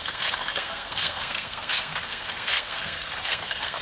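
Spinning roller ice-cream drum coated in ice cream, with a short scraping hiss repeating evenly about every three-quarters of a second as it turns.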